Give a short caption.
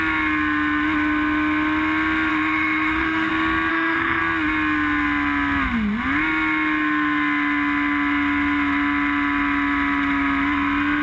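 Inline-four sportbike engine running hard on track, heard onboard with wind rush.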